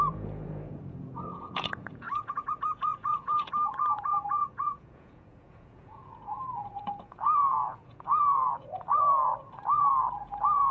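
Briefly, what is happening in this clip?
Zebra dove (perkutut) singing: a quick rattling trill.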